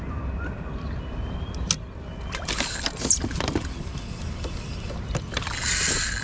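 Steady low rumble of water and wind around a fishing kayak, with scattered clicks and knocks of fishing gear being handled in the middle and a short hiss about five and a half seconds in.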